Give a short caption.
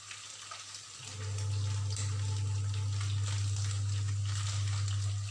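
Potato chunks frying in hot ghee in a kadai, a faint sizzle with scattered crackles. Under it a steady low hum.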